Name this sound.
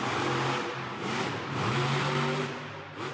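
monster truck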